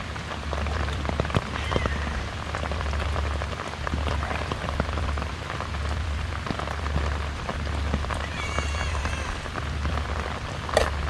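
Heavy rain falling steadily, with a dense patter of drops. A few sharp clicks come near the end.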